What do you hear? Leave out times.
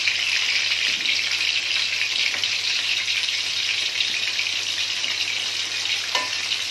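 Battered banana fritters sizzling steadily in hot oil in a wok, nearly cooked through, with a few light clicks of a spatula against the pan.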